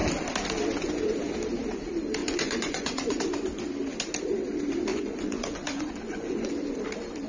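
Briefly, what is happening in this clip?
A flock of feather-footed fighting pigeons cooing, a continuous overlapping low warbling murmur from many birds.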